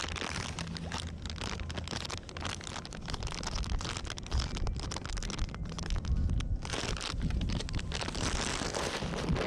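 Plastic bait bag crinkling and rustling in the hands, mixed with wind on the microphone. From about six and a half seconds in, heavier low rubbing and handling noise is heard against the microphone.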